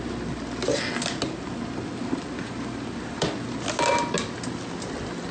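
Kitchenware being handled: a few light knocks about half a second in, then sharp clinks of a frying pan and a ceramic bowl around four seconds in, one of them ringing briefly.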